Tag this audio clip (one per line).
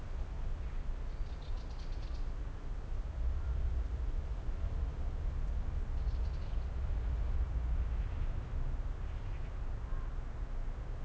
Field-recording
Nature
Birds